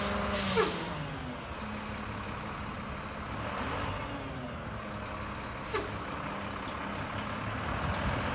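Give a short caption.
Front-loader garbage truck with a Curotto-Can cart arm emptying a residential trash cart.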